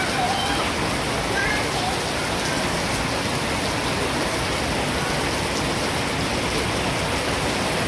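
Heavy rain falling steadily on grass and a concrete yard: an even, unbroken hiss.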